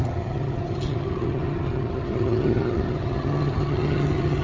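John Deere skid steer's diesel engine running steadily with a constant low hum, carrying a round hay bale on its front.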